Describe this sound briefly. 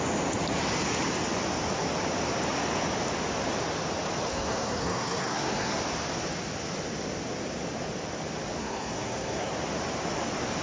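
Ocean surf breaking and washing up a sandy beach.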